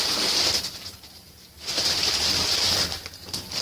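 Plastic-wrapped package of paper napkins rustling and crinkling as it is handled, in two stretches with a short near-silent pause about a second in.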